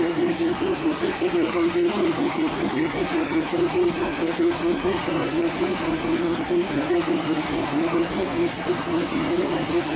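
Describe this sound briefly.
Twin General Electric CF6-80E1 turbofans of an Airbus A330-300 at taxi idle as the airliner rolls slowly past: a steady hum over an even rushing noise.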